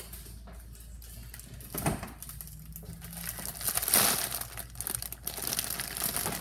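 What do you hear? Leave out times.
Plastic food packet being handled and crinkled.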